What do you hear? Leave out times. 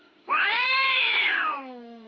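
Two domestic cats yowling at each other in a face-off: a string of long, drawn-out caterwauls, each rising and falling in pitch, with short pauses between them.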